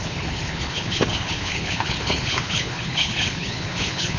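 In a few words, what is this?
bird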